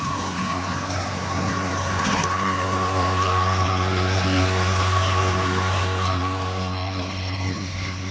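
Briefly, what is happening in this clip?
Greenworks Pro 60V brushless 21-inch cordless lawn mower running while it is pushed through thick grass: a steady low motor drone with a thin high whine over it and the rush of the blade cutting grass.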